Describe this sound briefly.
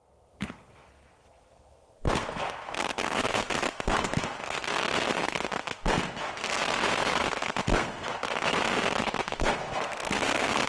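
A TNT Thunderbore 60-shot firework cake firing.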